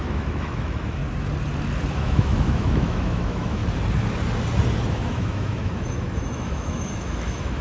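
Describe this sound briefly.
Road traffic at a city junction: cars and a single-deck bus driving past close by, their engines running over a steady traffic rumble. The loudest pass.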